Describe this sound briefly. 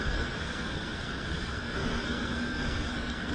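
Yamaha VX 110 jet ski's four-stroke engine running steadily under way, mixed with water spray, hull slap and wind buffeting the mounted camera's microphone.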